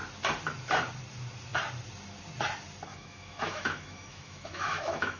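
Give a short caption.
A spatula scraping and knocking against a non-stick kadhai as gram flour is stirred and dry-roasted in oil on low heat.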